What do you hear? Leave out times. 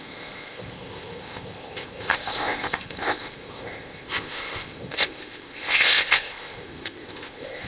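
Wooden battens being handled and laid on a van's vinyl floor.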